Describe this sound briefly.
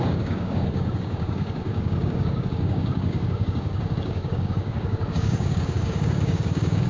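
Motorcycle running at low speed on a rough dirt road, heard from the riding bike itself: steady engine noise mixed with wind rushing over the microphone.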